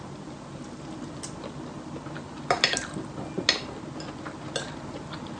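Metal spoon and fork clinking against a steel plate during a meal: short sharp clinks about once a second, the loudest around two and a half and three and a half seconds in, over a faint room hum.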